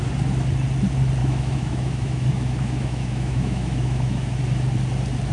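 A vehicle engine idling: a steady low hum with no change.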